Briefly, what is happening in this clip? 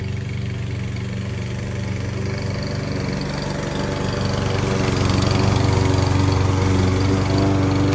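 Husqvarna walk-behind lawn mower's gasoline engine running at a steady speed as the radio-controlled mower cuts grass.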